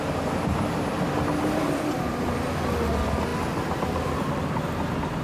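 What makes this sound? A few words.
diesel engine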